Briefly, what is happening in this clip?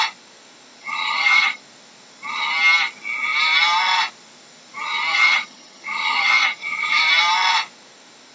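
Animal calls.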